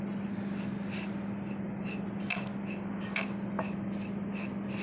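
Metal spoon scraping and tapping against a ceramic bowl while stirring a dry, crumbly mix of milk powder and flour, with two sharper clicks near the middle. A steady low hum underneath.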